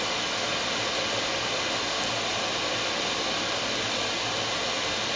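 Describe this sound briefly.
Steady, even background hiss of room noise with no distinct events.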